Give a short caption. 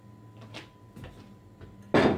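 Olive oil glugging out of a bottle into a measuring cup.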